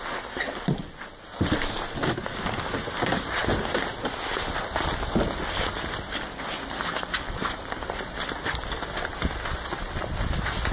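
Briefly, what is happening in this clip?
Footsteps on brick block paving: a run of irregular light knocks and scuffs.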